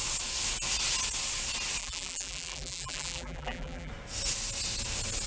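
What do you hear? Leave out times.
Steady rubbing, scraping hiss.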